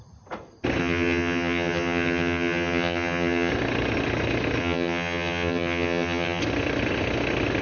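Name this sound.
tractor engine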